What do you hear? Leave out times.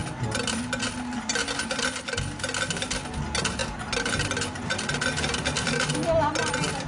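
A coin change machine pays out coins in a rapid metallic clatter into its metal tray.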